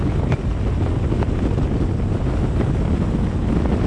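Turbocharged GMC Sierra pickup driving at speed: a steady engine and road rumble, with wind buffeting the microphone.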